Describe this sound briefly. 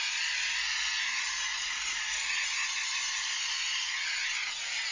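Bissell SteamShot handheld steam cleaner blowing a jet of steam from its nozzle.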